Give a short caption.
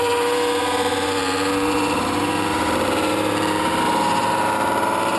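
800 cc four-cylinder MotoGP racing motorcycle engines at high revs, several overlapping, loud and continuous. Their pitch drifts up and down as the bikes accelerate and brake around the track.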